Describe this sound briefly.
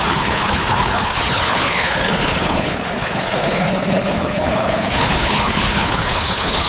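Go-kart running hard around an indoor track, heard from the driver's seat: steady motor and tyre noise whose pitch drops and rises as the kart slows and speeds up through the corners.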